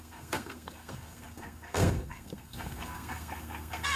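The driver's door of an SUV is slammed shut with one loud thud about two seconds in, after a lighter click as he gets in. Chickens start clucking near the end.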